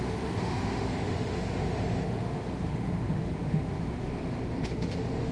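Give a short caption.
Old diesel railbus engine running steadily, heard from inside the railbus.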